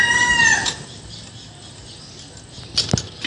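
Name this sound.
rooster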